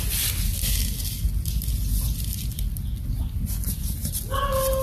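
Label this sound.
animal call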